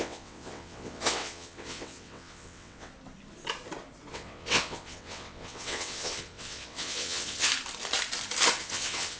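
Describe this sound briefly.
A sealed Panini Prizm trading-card box being opened by hand. Plastic wrap and card stock crinkle and tear.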